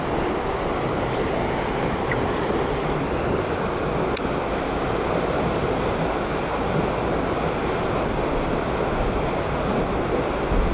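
A steady rushing noise with no rhythm or pitch, and a single sharp click about four and a half seconds in.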